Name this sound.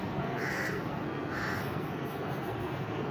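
bird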